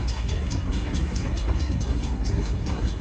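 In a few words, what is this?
freight train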